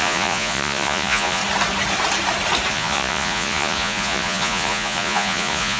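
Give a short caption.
Steady rain falling, an even hiss with scattered drops ticking close by, over a low steady hum.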